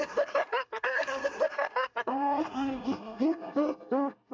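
A man laughing loudly in quick, high-pitched bursts, about four or five a second, turning to lower-pitched laughter a little over two seconds in and trailing off near the end.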